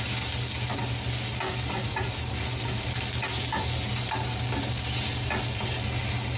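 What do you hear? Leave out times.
Chopped vegetables and spinach sizzling in hot oil in a skillet, with a steady frying hiss.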